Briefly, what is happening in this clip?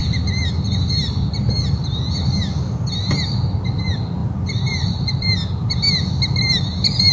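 Unidentified night birds calling.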